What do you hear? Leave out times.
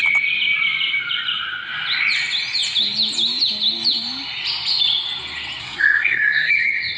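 Many small birds chirping at once: a dense, continuous chorus of short, quick, high chirps, many of them falling in pitch.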